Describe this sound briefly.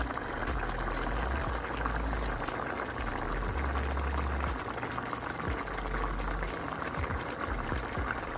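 Chicken stew simmering in an open pan, a steady dense bubbling and crackling, with a low rumble that comes and goes underneath.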